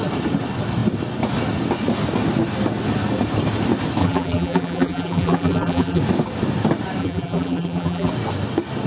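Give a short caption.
Wheels of a moving passenger train rumbling along the track, with uneven clicks and clacks as they pass over rail joints, heard from beside the coach.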